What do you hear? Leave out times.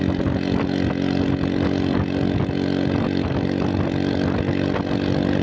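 Motorbike engine running steadily while riding along a road, with road and wind noise.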